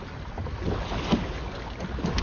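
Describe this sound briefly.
Small waves slapping irregularly against a bass boat's hull, over a steady low rumble of wind on the microphone.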